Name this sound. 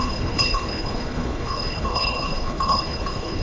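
livestock bell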